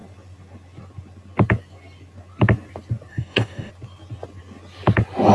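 A few sharp clicks at a computer, some in quick pairs, over a low steady hum. A short rush of noise comes near the end.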